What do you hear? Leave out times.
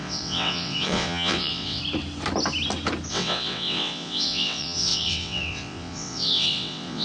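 Hands working loose plastic trim clips and panels at the front of a pickup truck: scattered light clicks and rattles.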